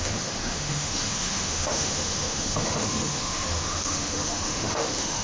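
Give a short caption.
Chegodi (rice and moong-dal flour rings) deep-frying in hot oil, the oil sizzling steadily, with a few light clicks of a metal slotted spoon and wire strainer against the pan.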